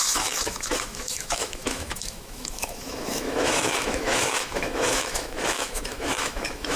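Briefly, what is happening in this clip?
A person chewing mouthfuls of shaved ice, with a continuous run of crisp crunches as the ice is bitten and ground between the teeth.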